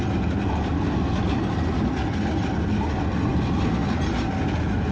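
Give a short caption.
Electric street trams running on the rails: a steady rolling rumble with a whine from the motors and wheels.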